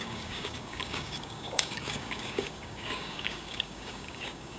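A person chewing and biting into raw watermelon: quiet, irregular wet crunching and small mouth clicks, with one sharper click a little under two seconds in.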